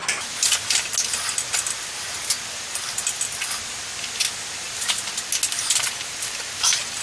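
Small metal screws and an Allen key clicking and clinking against the metal housing of a small outboard motor as they are handled: a scatter of light, sharp metallic clicks, the sharpest about a second in.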